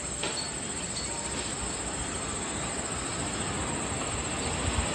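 Insects trilling in the trackside grass: a steady, high, faintly pulsing trill. Under it, a low rumble from a distant approaching train slowly grows toward the end.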